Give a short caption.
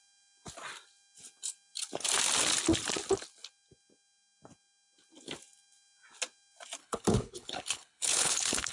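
Scattered snaps of dry twigs and steps on stony ground as dry branches are gathered, with two loud rustling scrapes of a dead branch being dragged over the ground.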